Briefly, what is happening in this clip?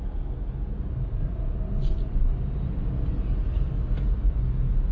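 Road and engine noise heard from inside a moving car's cabin: a steady low rumble.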